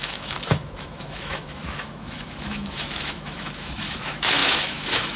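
A zari-woven Kanjivaram silk saree rustling and crinkling as hands unfold it and spread it out, with a sharp click about half a second in and a loud swish of the cloth about two-thirds of the way through.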